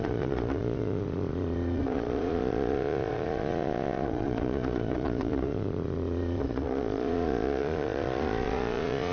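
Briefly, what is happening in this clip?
Yamaha R1's crossplane inline-four engine running on the move.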